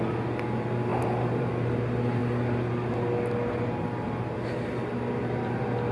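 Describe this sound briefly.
Steady background hum of a large exhibition hall.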